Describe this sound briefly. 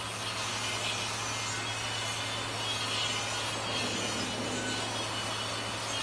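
Hydraulic metal-working machines (punch presses and a guillotine shear) cutting and punching steel bar and plate.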